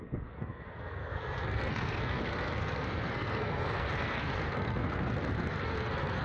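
Renfe AVE Talgo 350 high-speed electric train passing close at speed: a loud rushing roar that starts abruptly, swells over the first two seconds, holds steady, and begins to fade near the end.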